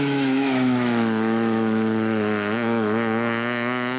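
Rally car engine running hard as the car approaches on a stage; the engine note drops over the first couple of seconds, wavers briefly about three seconds in, then climbs again as it accelerates.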